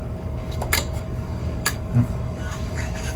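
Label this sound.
car stereo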